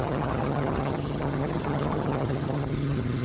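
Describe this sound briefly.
Sport motorcycle riding at road speed, with heavy wind noise on the microphone over the engine.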